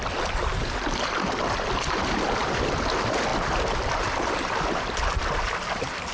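River water splashing and sloshing as a dog swims and a person wades through the current, over the steady rush of the stream, with a couple of dull knocks. The splashing eases off about five and a half seconds in, leaving mostly the flow of the river.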